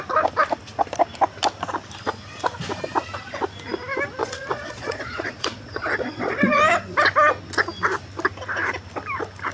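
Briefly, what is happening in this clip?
Backyard hens clucking in short, repeated calls, among many quick sharp taps of beaks pecking on hard concrete.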